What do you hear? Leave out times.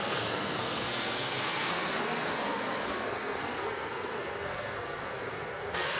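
Jet airliners passing low overhead on their landing approach: loud engine noise with a high fan whine, the tone sweeping down and back up as each goes over.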